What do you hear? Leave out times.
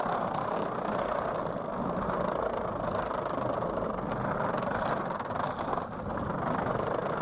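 Skateboard wheels rolling over wooden boardwalk planks: a loud, steady rumble with no break.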